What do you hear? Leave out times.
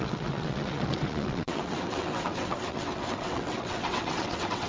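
Steady rumble and road noise of a moving vehicle.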